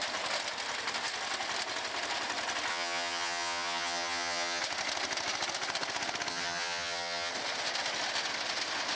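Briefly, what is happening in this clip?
Tractor-mounted reaper cutting standing grain: the reciprocating cutter bar's rapid, steady clatter over the Captain tractor's running engine.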